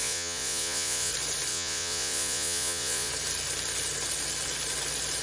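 Olive oil gently sizzling around diced onions and peppers in a cast iron Dutch oven, a steady, faint hiss.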